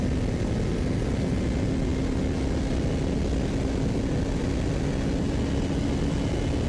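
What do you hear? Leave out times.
Sport motorcycle engine running at a steady cruise.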